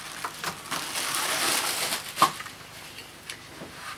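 Plastic wrapping rustling and crinkling as a vacuum cleaner's hard floor nozzle is pulled out of its bag and cardboard insert, with a sharp knock about halfway through, after which it goes quieter.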